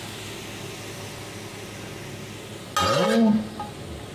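Mushrooms sizzling faintly in a hot frying pan while being plated. About three seconds in, a spatula gives one loud half-second scrape across the pan as it pushes the food out onto the plate.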